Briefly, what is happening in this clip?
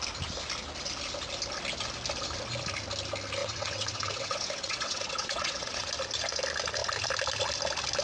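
Water trickling steadily and splashing lightly.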